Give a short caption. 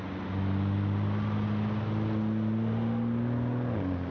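Several performance cars accelerating hard past one after another, their exhausts revving up and dropping back through gear changes.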